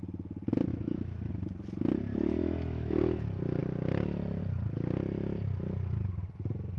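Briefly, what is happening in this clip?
Kawasaki KLX dirt bike's single-cylinder four-stroke engine running at low, steady revs as the bike rolls down a steep, rutted dirt trail.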